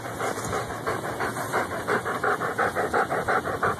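Goldendoodle panting with its mouth open: a quick, even run of breaths that grows louder in the second half.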